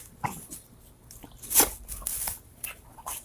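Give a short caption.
Two young bully dogs play-fighting, with irregular short scuffling and mouthing noises.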